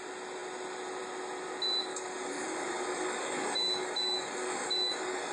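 Induction hob's touch-control panel giving four short high beeps as its buttons are pressed to set the heat, over the hob's steady hum.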